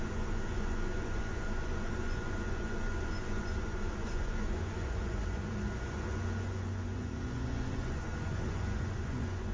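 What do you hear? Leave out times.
A double-decker bus's engine running and its road noise, heard from inside on the upper deck, with a faint steady high whine for most of the stretch.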